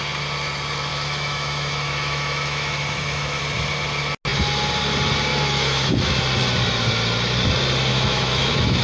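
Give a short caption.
Kubota MU5501 tractor's four-cylinder diesel engine running steadily while pulling a trolley loaded with sugarcane, growing louder as it draws near.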